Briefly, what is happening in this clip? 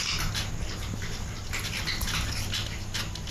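Kittens' claws scratching and pattering on the cardboard floor of a box as they shuffle about, in irregular small scrapes and ticks.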